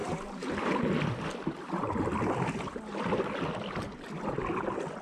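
Kayak paddle strokes on alternating sides: the blades dip and pull through shallow river water, splashing and dripping, about one stroke a second.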